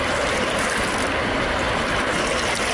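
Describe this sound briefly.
A wide, clear river flowing past.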